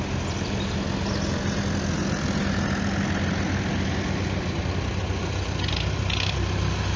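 Tractor engines running as a line of vintage tractors drives past one after another: one engine's hum fades away while a lower, deeper one grows louder toward the end. Two brief high-pitched sounds come about five and a half seconds in.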